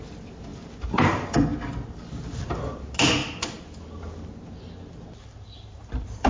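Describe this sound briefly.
Elk antlers and bone skull knocking and scraping against wooden rafters as a European mount is worked into place overhead.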